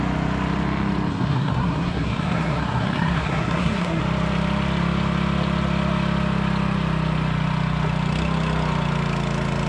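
Motor fishing boat's (bangka's) engine running steadily and loudly, its pitch shifting slightly about eight or eight and a half seconds in.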